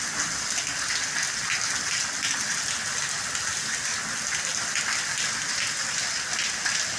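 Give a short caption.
Heavy rain falling: a steady hiss with a fine patter of drops.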